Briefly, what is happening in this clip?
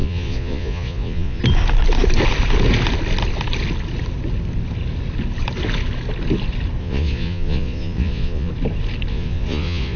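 Small waves lapping against a kayak's hull, with light wind on the microphone and scattered small knocks.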